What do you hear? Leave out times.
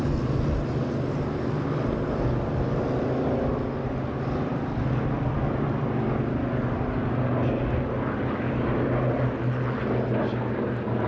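Piston-engined Curtiss warbird fighters (P-40 Warhawks and P-36/Hawk 75s) flying a display, their propeller engines making a continuous loud drone whose pitch shifts as they manoeuvre.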